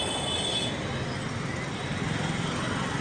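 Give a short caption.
Dense city traffic at a junction: cars, motor scooters and auto-rickshaws running and idling in a steady din. A loud, high vehicle horn sounds briefly.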